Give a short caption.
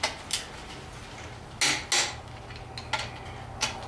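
Click-type torque wrench clicking off as the crankshaft main bearing cap bolts are brought to torque.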